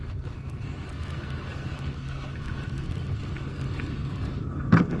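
Baitcasting reel being cranked in a steady retrieve of a crankbait, over a constant low hum and light hiss. There is one short sharp sound near the end.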